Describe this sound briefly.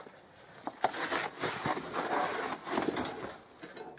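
A wooden shed door being handled and opened.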